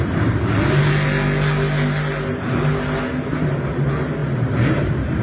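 Monster truck engine revving hard, its pitch shifting up and down as the throttle is worked over the jumps.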